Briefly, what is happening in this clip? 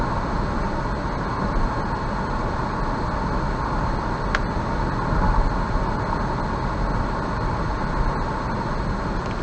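Steady road and tyre noise with engine hum from a car cruising at about 73 km/h, heard from inside the car.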